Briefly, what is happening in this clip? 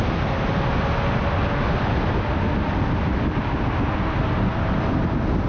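Car driving along a city road: steady engine and tyre noise.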